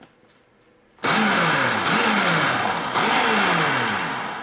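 Small food processor motor mixing flour and salt, starting about a second in and running in three surges, each whirring down in pitch before the next.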